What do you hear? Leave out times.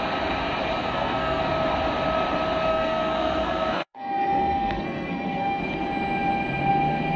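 An E464 electric locomotive hauling Vivalto double-deck coaches runs past close by: a steady electric whine over the rolling noise of the train.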